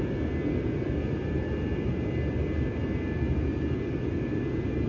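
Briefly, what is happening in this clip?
Jet airliner engines heard from across an airfield as it lands and rolls out: a steady low rumble with a faint high whine over it.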